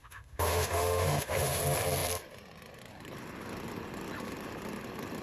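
Gas string trimmer engine running at high revs for under two seconds, then dropping back to a steady idle.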